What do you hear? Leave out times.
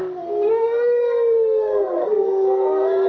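Two gray wolves howling together in long, overlapping howls at different pitches, each howl ending in a falling glide.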